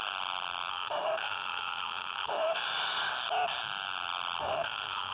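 Kingfisher nestlings giving harsh, buzzy begging calls: repeated calls about a second long with brief breaks between them, and a short lower note in some of the gaps.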